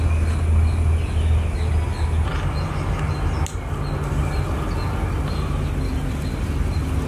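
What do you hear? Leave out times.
Outdoor rural ambience.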